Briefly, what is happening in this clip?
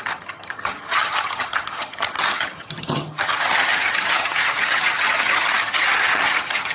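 Plastic postal mailer bag crinkling and crackling as it is handled and opened by hand.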